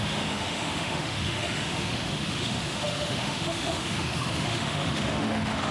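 Steady outdoor ambience: an even hiss of background noise with a faint low hum and a few faint bird calls.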